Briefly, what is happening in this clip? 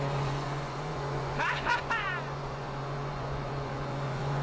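VW Rabbit turbodiesel engine heard from inside the cabin, pulling under load with a steady drone that rises slowly in pitch.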